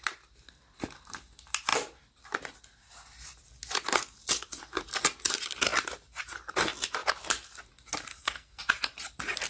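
Small cardboard blind box being opened by hand: its seal peeled and torn off and the flaps pulled open, with many quick crinkling and tearing sounds of paper and card.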